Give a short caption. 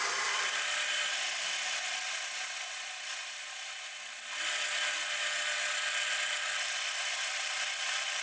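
Metal lathe boring out the inside of an annealed ball-bearing inner race: first a series of short clicks and knocks as the ring is clamped in the three-jaw chuck.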